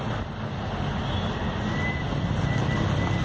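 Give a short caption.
ATV engine running as it is ridden round a dirt track, with wind noise on the microphone.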